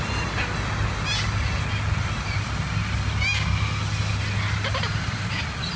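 Parrots giving a few short, harsh squawks, spaced out at about one, three and five seconds in, over a steady low rumble.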